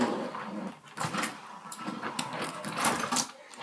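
Homemade BB-8 droid rolling on carpet, its drive robot running inside the fiberglass-and-papier-mâché ball: a quiet mechanical whir with irregular clicks and rattles from the shell.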